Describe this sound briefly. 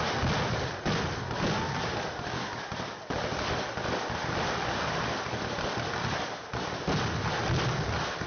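Kerala temple-festival fireworks (poovedi): a dense, unbroken barrage of firecrackers and fireworks bursting and crackling.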